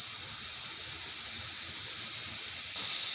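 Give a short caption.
Hot cooking oil sizzling with fennel seeds in a clay pot.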